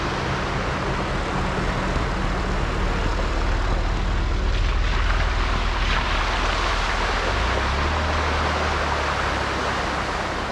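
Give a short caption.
Lexus GX460's V8 engine running as the SUV drives off-road over a dirt trail.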